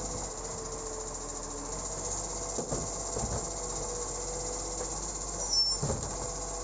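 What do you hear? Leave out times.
Iveco side-loader garbage truck running, its diesel engine and hydraulic lifting arm working as the arm grabs, lifts and tips wheelie bins, with a steady hiss and a few sharp clunks of bins.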